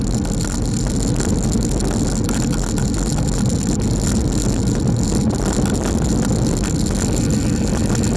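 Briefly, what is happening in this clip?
Steady wind and road rumble picked up by a bicycle-mounted camera while riding.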